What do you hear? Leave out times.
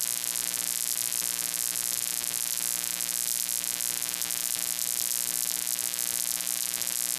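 Steady electrical hum with a loud, even hiss over it, unchanging and with no other events.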